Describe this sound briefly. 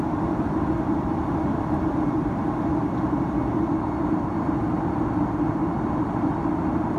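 Steady in-flight cabin noise inside a Boeing 767-300ER: the engines and the air rushing past the fuselage make an unbroken hum with a strong low drone.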